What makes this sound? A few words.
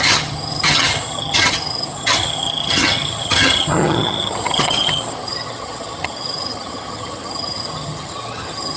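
insects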